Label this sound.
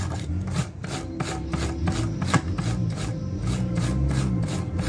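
scraping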